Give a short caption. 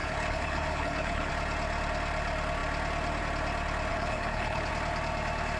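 Valtra N123 tractor's four-cylinder diesel engine running steadily as the tractor drives slowly through deep snow, with a steady whine above the engine note.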